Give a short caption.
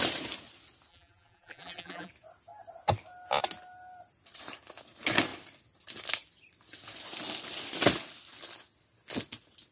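A sharp dodos (chisel-bladed pruning pole) chopping into the hard bases of oil palm fronds, an irregular series of sharp strikes.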